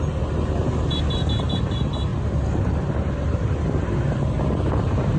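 Steady low rumble of road traffic and wind on the microphone from a moving vehicle, with a quick run of short high beeps a little over half a second in.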